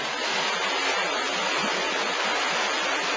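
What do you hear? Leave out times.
Wave-pool wave breaking and washing across the shallows as foaming whitewater.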